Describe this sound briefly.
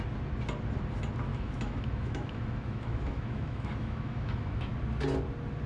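Clicks and light knocks of a fuel petcock and screwdriver being handled against a rusty steel motorcycle gas tank as the petcock is worked loose.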